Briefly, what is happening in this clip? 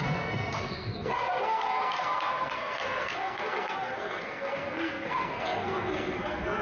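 Basketball being dribbled and bounced on a hardwood gym floor during a game, a string of short sharp thuds, mixed with players' and spectators' voices and shouts echoing in a large gym.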